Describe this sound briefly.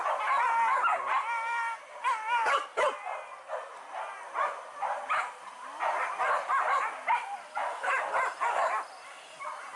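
A pack of hunting dogs yelping and barking without pause as they give chase, their calls overlapping.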